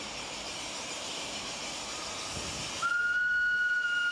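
Narrow-gauge locomotive's whistle blowing one steady high note about two and a half seconds in, held for about a second and a half over the steady running noise of the moving train.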